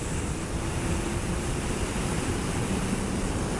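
Heavy wind rush on a rider-mounted microphone at roughly 180–200 km/h on a third-generation Suzuki Hayabusa under hard acceleration. The inline-four engine's note is faint and steady beneath the wind.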